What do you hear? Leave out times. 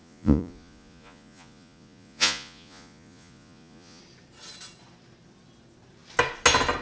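Scattered sharp knocks and metallic clatters as a plywood box and a metal square are handled on a plywood workbench.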